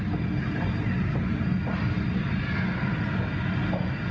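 Boeing 777-300ER's GE90 jet engines at taxi power, a steady low rumble with a faint higher whine above it.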